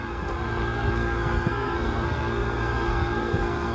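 A steady machine hum with several held tones over a low rumble, unchanging throughout.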